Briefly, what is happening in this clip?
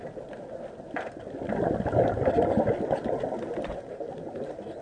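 Scuba diver's exhaled bubbles from a regulator, heard underwater.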